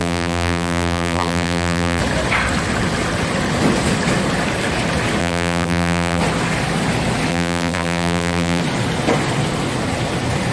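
Water splashing and bubbling in live lobster and crab tanks, with aerator and inflow pipes churning the water steadily. A few sharp clicks stand out.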